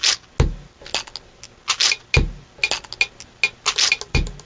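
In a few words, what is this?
desk objects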